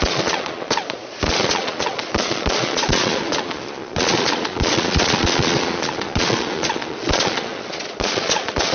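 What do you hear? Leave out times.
'Ace of Spade' 49-shot firework cake firing.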